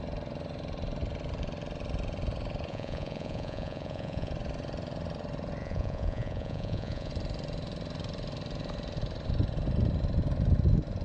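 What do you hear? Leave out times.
An engine runs steadily with an even hum over a low rumble.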